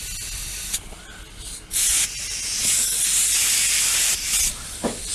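Compressed air hissing in bursts at a tractor tyre's valve stem as an air chuck is pushed on. The chuck won't stay on the valve, so air escapes around it. The longest hiss, about two seconds, starts around two and a half seconds in.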